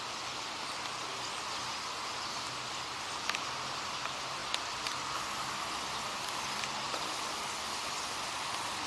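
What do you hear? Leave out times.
A large flock of birds calling all at once, blending into a continuous dense din, with a few short sharp clicks standing out.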